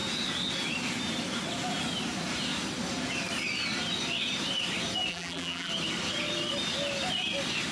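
Several wild birds chirping and calling over a steady low background rumble, with a run of short, low, evenly repeated notes near the end.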